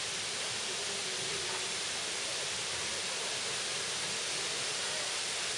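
Minoo Falls, a tall waterfall, pouring steadily: an even, unbroken hiss of falling water.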